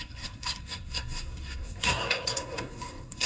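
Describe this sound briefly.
Metal tools and parts rattling and clicking while a steering tie rod end is refitted to the knuckle.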